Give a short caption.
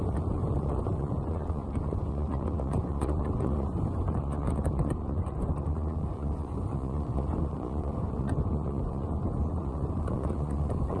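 Steady road and wind noise of a moving vehicle, heard from inside it.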